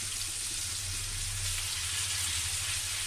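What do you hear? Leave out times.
Marinated Indian mackerel and curry leaves frying in hot coconut oil in a pan.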